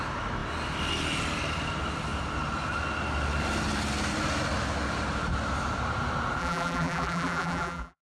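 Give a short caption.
A-class tram running along a street: a steady rumble of wheels and running gear with a steady high whine over it, mixed with street traffic.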